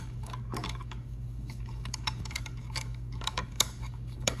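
Screwdriver backing out the steel front stock screw of a Ruger 10/22 from its escutcheon, a run of irregular light clicks and ticks, the sharpest about four seconds in, over a steady low hum.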